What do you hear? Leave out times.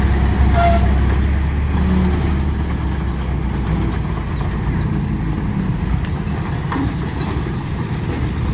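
Diesel engines of a JCB 3DX Super backhoe loader and a road roller running under load as they move slowly uphill, the backhoe helping the roller.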